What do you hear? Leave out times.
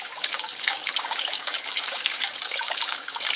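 Water trickling and splashing steadily into a garden fish pond, a continuous fine patter that does not change.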